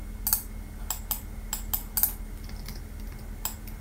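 Scattered, uneven clicks of a computer keyboard and mouse, roughly two a second, as hotkeys are pressed and the mouse is clicked. Under them is a faint steady low hum.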